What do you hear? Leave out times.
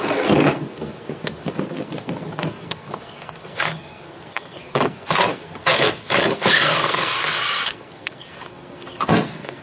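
Cordless drill with a long Torx bit backing out T25 screws from a leaf blower's plastic housing.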